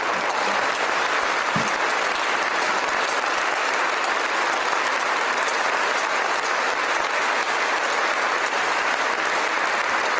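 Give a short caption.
Large audience applauding steadily and at length, a dense even clapping that holds its level throughout.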